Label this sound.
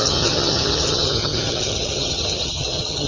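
wind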